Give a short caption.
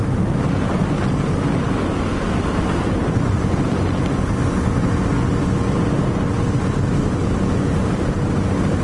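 Kawasaki Z900RS inline-four engine running steadily under way, with wind noise on the microphone.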